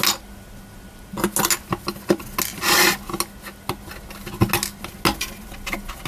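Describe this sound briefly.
A metal blade scraping and prying at a corroded diecast model Lamborghini, with irregular sharp clicks and clatter as its small metal and plastic parts are worked loose, handled and set down on a hard table.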